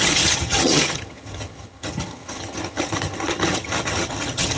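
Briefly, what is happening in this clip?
Scissors cutting through two layers of folded tissue paper, with the paper rustling and crinkling as it is handled, in short stop-start bursts.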